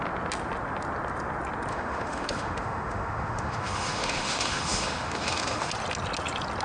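Water dripping and splashing into a plastic bucket as a soaked wash mitt is lifted out of the wash water, busiest about halfway through. Scattered small taps and clicks over a steady background rush.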